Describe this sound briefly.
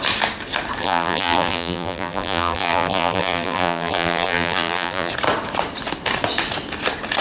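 A deck of oracle cards being shuffled by hand: a rapid run of soft card clicks and rustles, broken by two short pauses.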